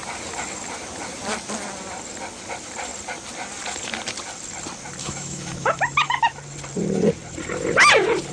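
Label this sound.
animal call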